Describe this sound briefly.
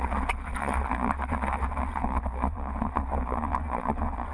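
Water rushing and slapping against a surfboard as it rides a small wave, with many short splashes. Steady low wind buffeting on a microphone mounted on the board.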